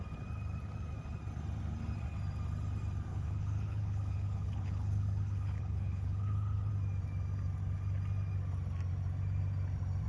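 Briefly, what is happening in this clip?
Honda Gold Wing Valkyrie's flat-six engine idling steadily with a low, even rumble.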